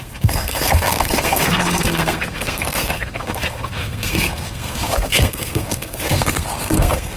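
A dog panting close by, amid scattered rustles and knocks as the phone brushes against tree branches.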